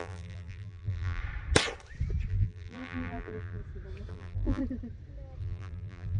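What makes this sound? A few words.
gunshot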